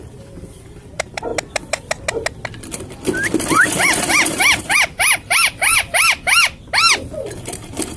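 Rose-ringed parakeet giving a fast run of about a dozen harsh, rising-and-falling calls, about three a second, for some three and a half seconds. A string of light clicks comes before it.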